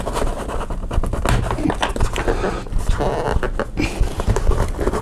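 Cardboard packaging and a soft cloth pouch scraping and rustling as a webcam is worked out of its box insert by hand. A scatter of small knocks and clicks runs through it, the sharpest about one and a half seconds in.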